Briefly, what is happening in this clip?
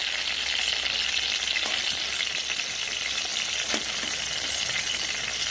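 Hot mustard-style cooking oil sizzling steadily in a kadai as fried brinjal pieces are lifted out with a metal spatula, with a few light knocks of the spatula against the pan.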